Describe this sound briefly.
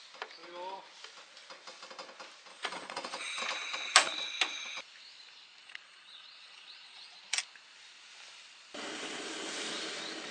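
Water poured from a plastic bottle into a stainless steel camping kettle.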